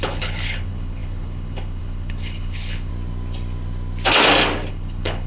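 A piece of sheet steel being handled and shifted on a steel floor pan: a few light scuffs and clicks, then one loud, brief metallic scrape about four seconds in.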